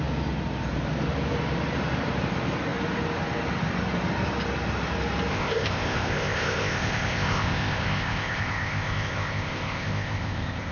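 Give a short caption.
Heavy diesel engine of earthmoving equipment running under load.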